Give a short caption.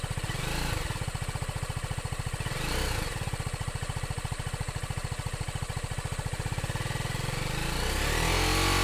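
A BMW G310R's single-cylinder engine through its stock exhaust muffler, idling with the bike in neutral.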